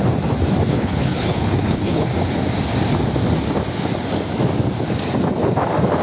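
Steady wind rumbling on the microphone over rough sea surf breaking on rocks.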